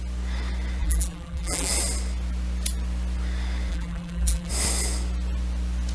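A person breathing close to the microphone, two breaths about three seconds apart, over a steady low electrical hum, with a few faint clicks.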